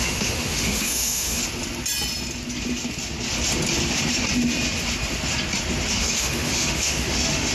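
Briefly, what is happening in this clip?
Broad-gauge CRRC passenger coaches of an intercity express rolling past on a curve, with a steady rumble and wheels clattering over the rail joints.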